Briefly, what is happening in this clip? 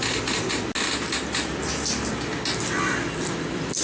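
Eating rice by hand from a steel plate: fingers squishing and mixing rice against the metal, with chewing and a few sharp clicks scattered through, over a steady low background hum.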